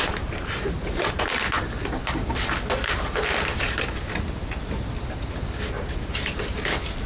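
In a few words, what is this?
honey badger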